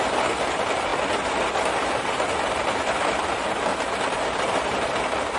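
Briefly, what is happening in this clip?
Fast-flowing floodwater and heavy rain making a loud, steady roar. A steady high tone runs through the first part.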